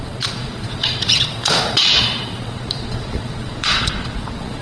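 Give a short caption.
Weight plates slid onto a steel barbell sleeve and handled.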